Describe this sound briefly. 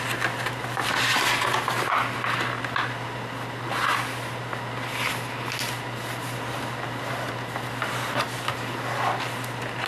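A sheet of origami paper being folded and creased by hand: scattered crisp rustles and taps.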